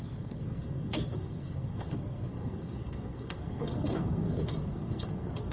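Scattered light clicks and knocks of a PVC outrigger arm and its fittings being handled and slid into place on a plastic kayak. A sharper knock comes about a second in and the loudest one about four seconds in, over a steady low background rumble.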